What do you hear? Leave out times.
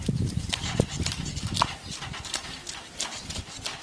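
Rapid rasping strokes of a metal fish scaler scraping the scales off a large fish on a steel plate.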